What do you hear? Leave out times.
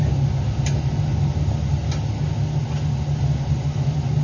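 Steady low rumble of a train running along the track, heard inside the driver's cab.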